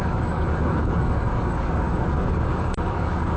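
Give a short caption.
Steady road and engine noise of a car driving on a highway, heard inside the cabin as a continuous low rumble.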